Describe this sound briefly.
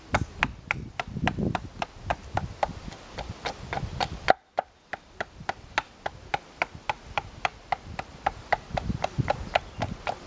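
Small carving axe chopping into a wooden spoon blank on a chopping block.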